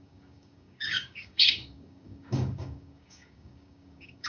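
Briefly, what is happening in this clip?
Budgerigars giving short chirping calls in bursts.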